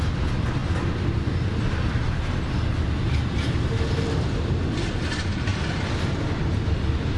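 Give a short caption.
Double-stack intermodal freight well cars rolling past close by: a loud, steady rumble of steel wheels on the rails, with scattered clacks as the trucks pass over the rail joints.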